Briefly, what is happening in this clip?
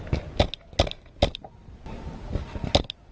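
Paintball markers firing.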